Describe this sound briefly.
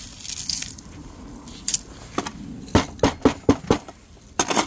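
Gritty potting mix poured from a scoop into a pot around a succulent's roots, rustling and crackling as the grains land and are pressed in by gloved hands.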